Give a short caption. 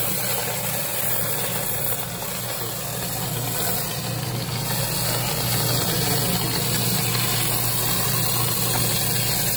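Coin-counting machine running steadily, its motor humming while a stream of quarters rattles through it as they are poured in from a plastic bucket.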